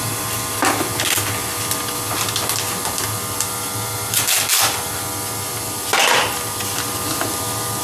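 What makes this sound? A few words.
gas boiler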